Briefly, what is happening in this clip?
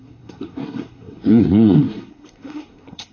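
Close-up chewing and crunching of a mouthful of Pop-Tarts cereal in milk, a run of small irregular crunches.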